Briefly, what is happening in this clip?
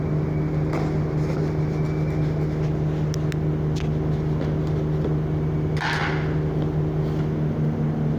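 A steady low mechanical hum throughout, with occasional scrapes and knocks as a cardboard product box is handled and opened.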